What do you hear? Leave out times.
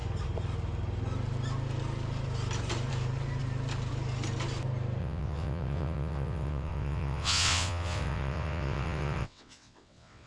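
Vehicle engines driving in a steady low drone.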